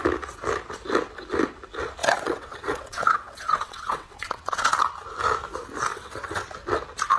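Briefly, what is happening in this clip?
Ice being bitten and crunched between the teeth, a fast run of crisp cracks.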